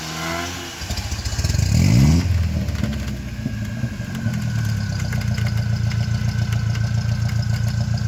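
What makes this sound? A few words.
car engine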